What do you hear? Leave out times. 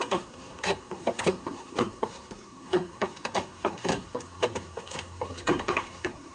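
A hammer tapping a wood chisel into a wooden door jamb, cutting the deadbolt's strike hole lower.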